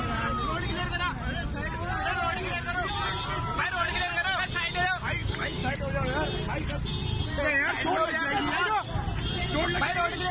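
A dense crowd shouting and calling out over each other, many voices at once with some high-pitched yells, over a steady low rumble.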